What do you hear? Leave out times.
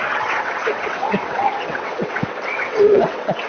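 Auditorium audience applauding after a joke, the clapping dying away, with scattered laughter and voices over it.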